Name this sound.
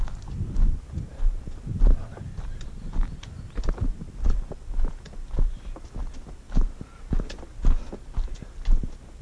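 footsteps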